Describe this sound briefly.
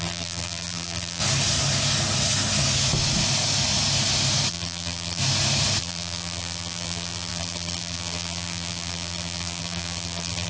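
Squid frying in a hot nonstick pan, with tongs clicking against the pan as the pieces are turned, over the steady hum of the extractor fan.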